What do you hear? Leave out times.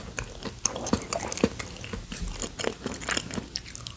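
A person eating close to the microphone: chewing and biting food, with a steady run of short crunches and mouth clicks and a few louder, longer bites.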